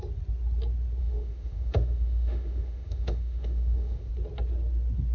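Light, irregular clicks, about one a second, as the dial of a cutaway safe combination lock is turned by hand and its wheel pack turns inside, over a steady low hum.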